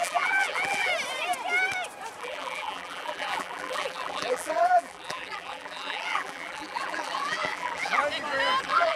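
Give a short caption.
Players and spectators at a youth soccer match calling and shouting over one another: a steady babble of overlapping, often high-pitched voices with no clear words.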